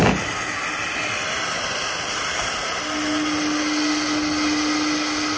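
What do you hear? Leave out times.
Homemade single-MOSFET Tesla coil running on 18 volts, the spark at its nail breakout point giving a steady hiss.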